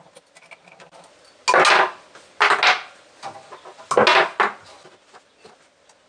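Compound slide of a mini metal lathe being lifted off and set down. There are three loud metallic clunks with a short clatter, about a second apart between roughly one and four seconds in, and small clicks of handling between them.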